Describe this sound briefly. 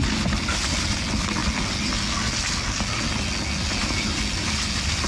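Canyon Spectral CF mountain bike rolling along a dirt trail: a steady rush of wind and tyre noise with scattered clicks and rattles from the bike over rough ground.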